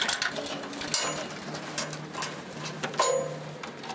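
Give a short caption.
Network cables being handled and routed, with scattered plastic clicks and taps as RJ45 plugs are pushed into the server's Ethernet ports.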